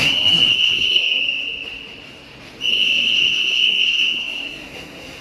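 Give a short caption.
A whistle blown in four long, steady, high-pitched blasts. A rushing noise swells up between some of them.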